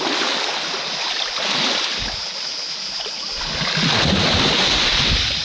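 Small sea waves washing in over a pebble beach, one wave swelling and breaking louder about four seconds in.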